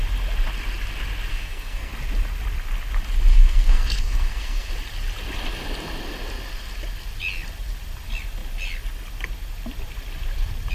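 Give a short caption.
Water lapping and sloshing against a fishing kayak's hull, with wind rumble on the microphone.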